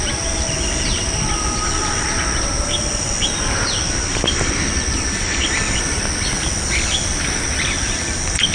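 Outdoor field ambience: a steady high insect trill, with scattered short bird chirps and clicks, over a steady low rumble.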